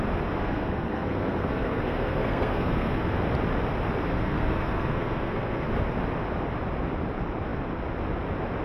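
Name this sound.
wind noise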